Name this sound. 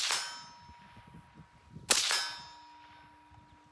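rifle shots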